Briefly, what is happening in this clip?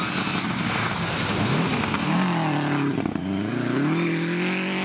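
Historic rally cars on a gravel stage, their engines revving hard. The pitch climbs and drops over and over as they shift gears and lift for corners, over a constant noisy hiss.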